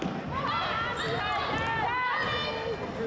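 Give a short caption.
Basketball game in a gym: a ball dribbling on the hardwood floor amid continuous voices of players and spectators calling out and talking, all echoing in the hall.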